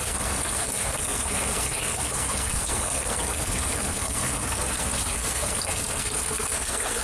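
Water pouring and splashing steadily from PVC inlet pipes into a tarpaulin fish pond. A brief rising squeak comes just after the start.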